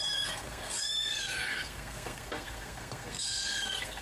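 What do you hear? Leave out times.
Newborn kittens mewing.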